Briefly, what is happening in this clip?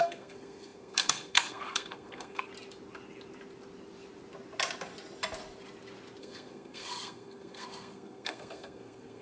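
Tennis racquet being strung on a stringing machine, sped up.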